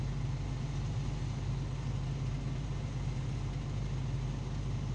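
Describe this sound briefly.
SANY SY200C crawler excavator's diesel engine running at a steady speed, a constant low drone.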